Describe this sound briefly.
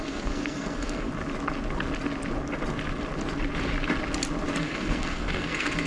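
Mountain bike rolling over a dirt trail: steady tyre noise on dirt and gravel with scattered small clicks and rattles, and wind on the microphone.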